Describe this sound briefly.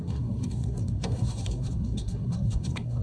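Baking soda poured into a plastic cup of water while being stirred: scattered light clicks and scrapes of the stirrer against the plastic, over a steady low hum.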